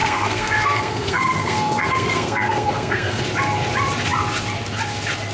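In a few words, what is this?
dog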